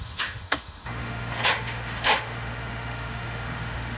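Sharp cracks of wood, a few single snaps, the loudest two about one and a half seconds in and just over two seconds in, as a chainsawed tree branch breaks. A steady low hum runs under them from about a second in.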